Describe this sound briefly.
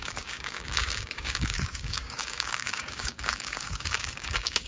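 Small clear plastic bags of diamond-painting drills crinkling and rustling as hands gather them up and press them flat.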